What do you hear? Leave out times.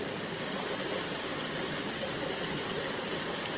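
Steady rush of running water from a stream, with a few faint ticks.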